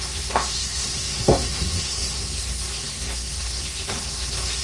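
Deer tenderloin frying in a cast iron skillet with oil and butter: a steady sizzle, with a few faint clicks over it in the first two seconds.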